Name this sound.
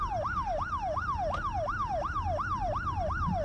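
siren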